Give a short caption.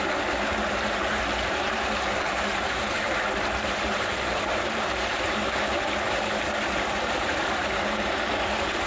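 Water swirling and draining down a whirlpool vortex, a steady rush of water with a faint low hum underneath.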